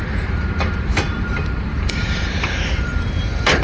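Fold-down step on an aftermarket front bumper being unlatched and swung down: a few light clicks, the clearest near the end, over a steady low rumble.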